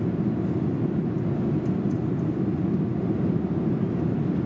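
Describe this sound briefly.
Steady cabin noise inside a Boeing 787-8 airliner in flight: a low, even rush of engine and airflow noise.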